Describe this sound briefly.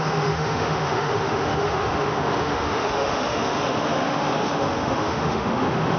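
International 785 XL turbo tractor's diesel engine running steadily under load as it pulls a round baler close past.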